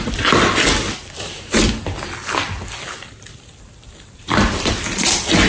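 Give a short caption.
Hands kneading, squeezing and pressing a large mass of clay-mixed slime, making sticky squelches and irregular runs of small crackling clicks that come in repeated swells.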